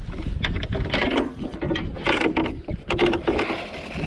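A bow-mount trolling motor being handled and raised on a small fishing boat, giving irregular mechanical clicks and clunks from its mount and shaft.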